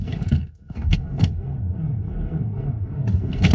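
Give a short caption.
Chevy truck's starter cranking the engine for a cold start at minus 30 on a weakly trickle-charged battery, without it catching, while the keys on the key ring jangle and click against the steering column.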